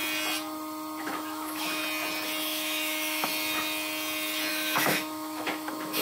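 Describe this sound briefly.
A faint, steady electrical hum, one low tone with its overtones, with scattered light clicks and knocks over it.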